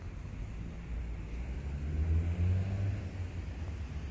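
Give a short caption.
A motor vehicle drives by on a wet road, over a steady hiss.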